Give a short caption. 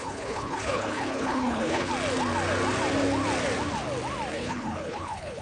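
Emergency-vehicle siren in a fast yelp.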